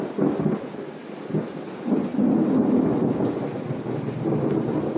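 Thunder rumbling over rain, swelling about two seconds in.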